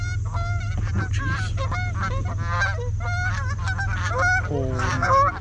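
Canada geese honking, many short overlapping honks in quick succession, thicker and lower near the end, over a steady low hum.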